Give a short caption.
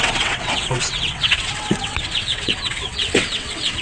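Chickens clucking, over short light clicks and scrapes of thin wire being twisted through a galvanized iron sheet.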